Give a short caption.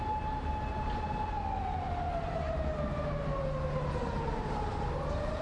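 Emergency vehicle siren wailing.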